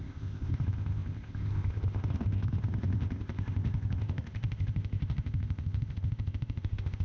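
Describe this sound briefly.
Royal Enfield motorcycle engine running steadily under way on a gravel road, a continuous low pulsing note.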